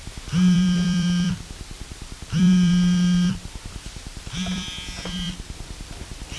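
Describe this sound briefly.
Smartphone alarm going off.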